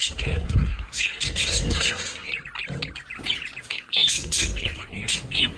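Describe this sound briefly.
Budgerigars chirping and chattering in a dense run of quick, sharp calls, with a few short low thumps scattered through, and wing flutter as a budgie flies across.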